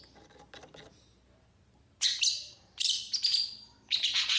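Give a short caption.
Long-tailed shrike (cendet) singing loudly: harsh, rasping calls in short bursts separated by pauses.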